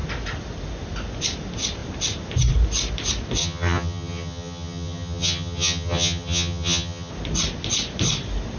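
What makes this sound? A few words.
pencil on paper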